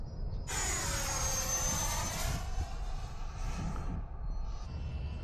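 Electric ducted-fan RC jet making a fast pass: its high fan whine cuts in suddenly about a second in, drops in pitch as it goes by, and fades away over the next few seconds. Low wind rumble on the microphone underneath.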